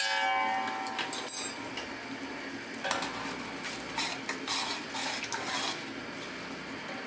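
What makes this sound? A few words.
stirring pot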